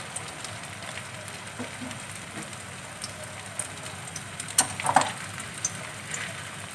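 Wheat-flour chilla batter sizzling steadily in hot ghee in a frying pan, with a scatter of small crackles. A couple of light clicks come about five seconds in.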